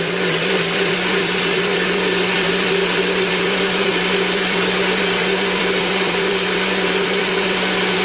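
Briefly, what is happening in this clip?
NutriBullet personal blender running steadily, blending fruit and water into a smoothie.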